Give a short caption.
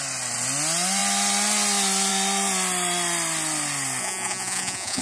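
Two-stroke chainsaw cutting into a resin-rich fatwood stump at high revs.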